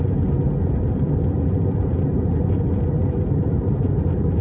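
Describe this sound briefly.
Steady low roar inside an Airbus A320 airliner's cabin.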